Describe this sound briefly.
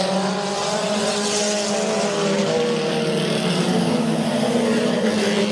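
A pack of junior sedan race cars at racing speed. Several engines rev up and ease off in turn, their pitches overlapping and repeatedly rising and falling as the cars go round the oval.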